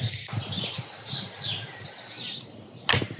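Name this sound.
cleaver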